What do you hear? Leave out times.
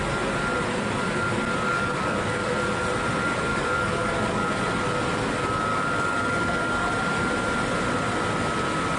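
Steady running noise of powder coating booth extraction fans.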